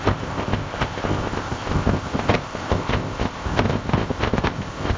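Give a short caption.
Heavy wind buffeting on the microphone of a 2014 Kawasaki Versys 1000 cruising at motorway speed in sixth gear.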